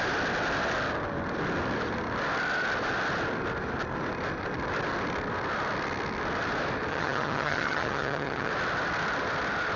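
Electric motor and spinning propeller of an E-flite Apprentice RC trainer plane, recorded by a camera on the plane itself: a steady motor whine that swells and fades a little over loud rushing air noise.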